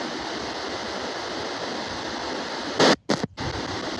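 S-Box spirit box ghost scanner sweeping the radio band: steady radio static, with a brief louder burst about three seconds in, then two short cut-outs to silence as the sweep mutes between stations.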